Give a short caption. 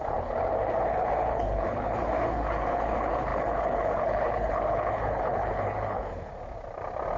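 GAZ-66 four-wheel-drive truck's engine working hard under load on a steep climb up a snowy, muddy bank.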